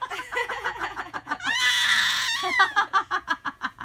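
A baby squealing and giggling: a run of quick giggles, a long high-pitched squeal about two seconds in, then more rapid giggles that die away near the end.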